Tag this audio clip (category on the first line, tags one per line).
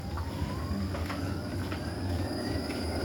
Sound effects > Vehicles
Tram
Vehicle
Transportation